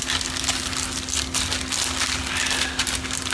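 A run of small clicks and rustles from jewelry and packaging being handled, over a steady low hum.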